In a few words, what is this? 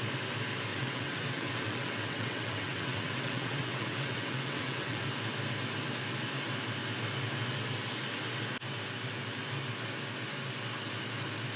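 lathe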